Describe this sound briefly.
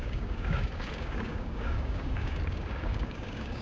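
Mountain bike descending a dirt singletrack, with wind buffeting the camera's microphone in a steady low rumble over the tyres' noise on the dirt.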